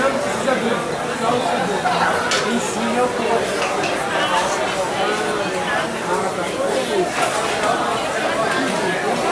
Restaurant Bella Paulista - Restaurant Atmosphere (crowded)
Inside a crowded restaurant in Sao Paulo (Brazil) around midnight. People talking, some noise of the machines in background.
Recorded in Bella Paulista, on 16th of March.
Recording by a MS Schoeps CCM41+CCM8 setup on a Cinela Suspension+windscreen.
Recorded on a Sound Devices 633
Sound Ref: MS BR-180316T07
- Consolação, São Paulo - SP, Brazil, 17 March 2018, 00:30